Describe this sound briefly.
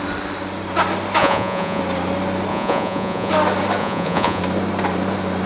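Logging machine's diesel engine running steadily under load with a wavering hum.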